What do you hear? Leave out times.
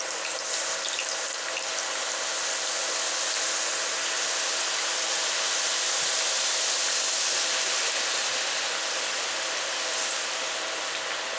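Thin potato slices deep-frying in hot oil in a stainless steel pot: a steady, loud sizzle of vigorously bubbling oil.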